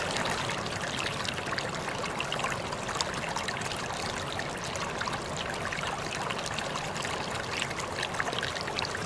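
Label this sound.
stream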